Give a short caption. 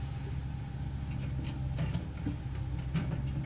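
CAT 307E2 mini excavator's diesel engine running steadily while digging, its note shifting a little as the hydraulics work. A few sharp knocks and clanks from the digging stand out.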